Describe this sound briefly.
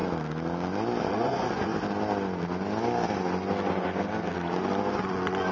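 BMW S1000RR inline-four sport-bike engine held on the throttle through a wheelie.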